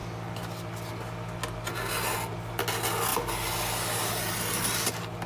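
A pen-style craft knife being run along the packing tape on a cardboard box's seam, a soft steady rasping scrape with a few small clicks and a sharper one near the end.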